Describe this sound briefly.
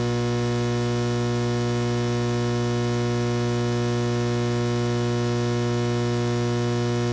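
Steady electrical mains hum, low-pitched with a buzzy edge of higher overtones.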